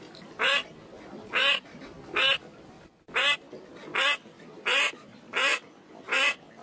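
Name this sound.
bird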